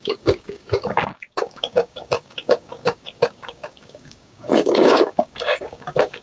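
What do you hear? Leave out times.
Close-miked eating of budae-jjigae: wet chewing and lip smacks as many small, quick clicks.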